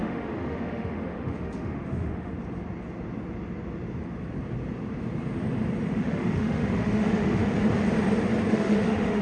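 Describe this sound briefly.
Seoul Subway Line 6 train with Mitsubishi IGBT-VVVF traction equipment, heard from inside the car as it runs between stations: a steady rumble of wheels on rail.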